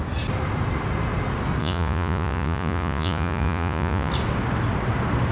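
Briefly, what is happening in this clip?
Birds calling among the trees.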